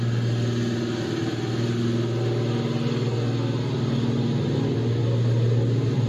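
An engine running steadily: a low, even hum that holds its pitch.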